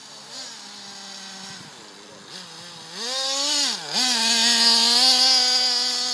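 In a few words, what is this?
RC car engine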